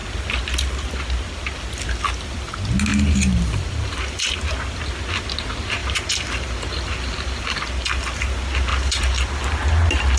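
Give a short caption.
Close-up eating sounds of a person chewing a glass noodle salad with crunchy cucumber, with scattered sharp clicks of a spoon and fork against the bowl.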